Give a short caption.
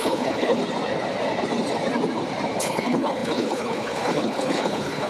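KRL electric commuter train running past close by: a steady rumble of its wheels on the rails. Three brief high-pitched hisses stand out.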